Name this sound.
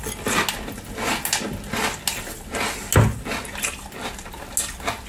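spoon and bowl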